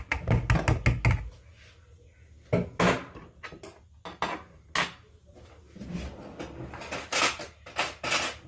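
Wire whisk clicking rapidly against a bowl as it beats batter for about two seconds, followed by scattered knocks and clatter of dishes and utensils.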